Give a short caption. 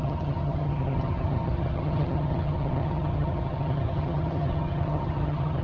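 Steady road noise inside a moving car's cabin: a low tyre and engine rumble with a faint steady hum.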